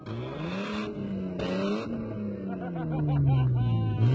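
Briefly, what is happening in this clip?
Off-road SUV engine revving hard on a steep dirt hill climb.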